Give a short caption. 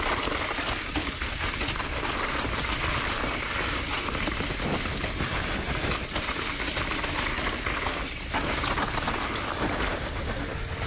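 Electric mountain bike descending fast over dirt and rocks: a steady low rumble of wind buffeting the camera microphone and tyres rolling over the trail.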